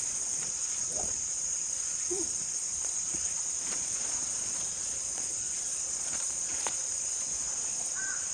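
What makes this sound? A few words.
insects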